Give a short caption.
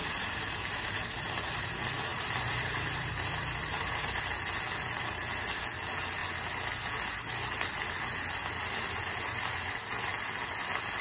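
KOBE MIG welder's arc crackling and sizzling steadily as one long continuous bead is run on thin box-section steel.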